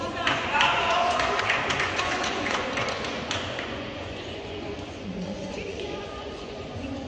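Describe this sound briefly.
Indistinct voices.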